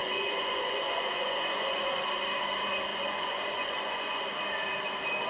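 Öresundståg electric train at an underground platform: a steady electrical whine and hum with several held tones over a rumbling noise, echoing in the tunnel station.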